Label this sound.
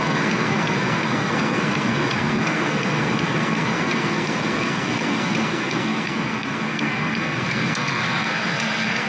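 turn signal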